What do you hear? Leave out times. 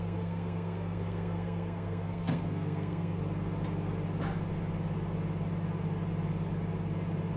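Dial-controlled microwave oven running with a steady hum.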